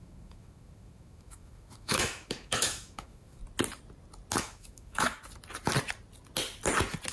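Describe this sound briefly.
Hands handling sticky slime and plastic containers.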